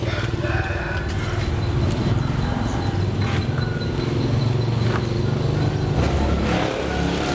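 A motor vehicle engine running steadily, its pitch dropping a little near the end, with scattered knocks and scrapes from large cardboard parcels being slid out of a box truck's cargo bay.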